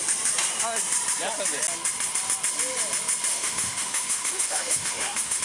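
Miniature live-steam locomotive making a fast, even beat of about eight puffs a second over a steam hiss.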